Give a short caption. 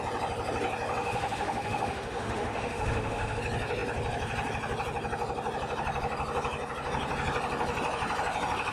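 Small boat engine running steadily.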